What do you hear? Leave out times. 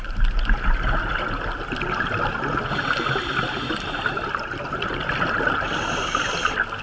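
Underwater sound of a scuba diver breathing through a regulator.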